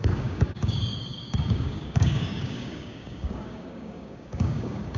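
Basketball bouncing on a hardwood gym floor in an irregular run of sharp thuds, with short high squeaks of sneakers on the court in between.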